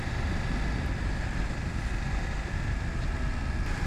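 Steady wind rush on the rider's microphone while riding a BMW F900XR motorcycle, with the bike's parallel-twin engine running at an even cruise underneath.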